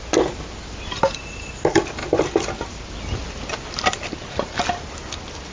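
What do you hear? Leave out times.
Split kindling sticks knocking and clattering against each other and the wooden frame of a homemade firewood bundler as they are stacked in by hand. The knocks come irregularly.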